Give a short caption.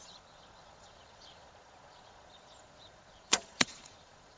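A single shot from a Bodnik Slick Stick longbow.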